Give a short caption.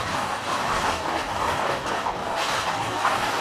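A rail vehicle running close by on its tracks, with sharp clicks from the wheels over the rails.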